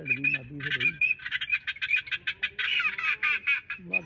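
A flock of waterfowl calling on open water: a dense chatter of short, quick, high calls that thickens after about a second.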